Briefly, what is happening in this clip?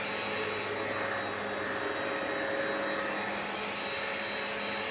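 Hoover Power Path upright carpet cleaner running steadily as it cleans a carpet stain.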